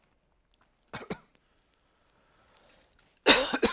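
A man coughing: a short double cough about a second in, then a louder burst of several coughs near the end.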